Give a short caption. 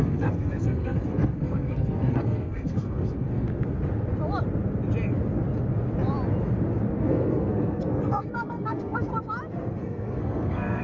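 1932 R1 subway car running through a tunnel: a loud, steady rumble of the wheels on the rails and the traction motors, with no let-up.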